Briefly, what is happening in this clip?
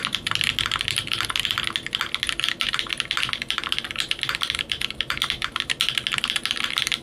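Continuous typing on a Nemui65 mechanical keyboard: Haimu x Geon HG Black linear switches, lubed with 205g0 and filmed, with 67 g springs, on a 1.5 mm aluminium plate with no foam, under ABS keycaps. A dense, even stream of keystrokes with no pauses.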